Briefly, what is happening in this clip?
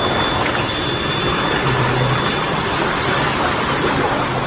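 Pumped water gushing steadily out of an irrigation pump's concrete discharge outlet into a canal, churning and splashing, with a faint low hum underneath. The pump is draining a paddy field and pushing the water out at full flow.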